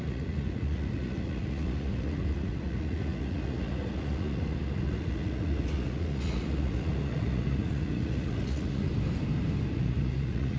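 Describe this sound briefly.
Florida East Coast Railway intermodal freight train rolling past at a grade crossing: a steady rumble of the cars on the rails, with a few clacks.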